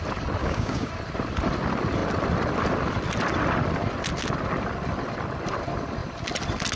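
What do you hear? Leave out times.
Bicycle riding on asphalt: steady wind rush on the microphone with rolling tyre noise, broken by a few brief sharp rattling clicks of the bike and camera mount jolting.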